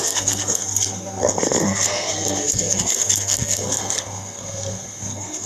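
Pencil scratching and scribbling on paper, a faint run of quick scratchy strokes close to the microphone, over a steady low hum.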